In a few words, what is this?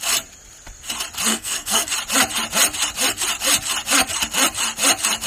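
hand saw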